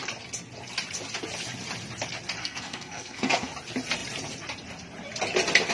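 Puppies moving about in a metal cage: scattered clicks and scrabbling of claws on the bars and plastic floor mat. The sound grows louder near the end, with a few short puppy whines.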